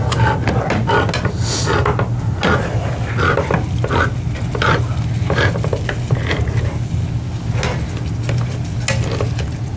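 A plastic slotted spatula stirring and scraping a meat and tomato-sauce mixture around a nonstick frying pan, in irregular strokes and taps against the pan, over a light sizzle. A steady low hum runs underneath.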